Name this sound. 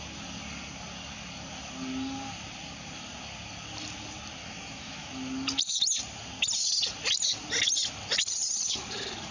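engine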